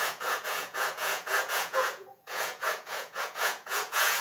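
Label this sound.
sanding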